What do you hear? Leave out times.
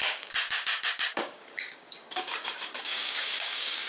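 A wire whisk clicking against a glass bowl as eggs are beaten, several sharp strokes including a quick run of five.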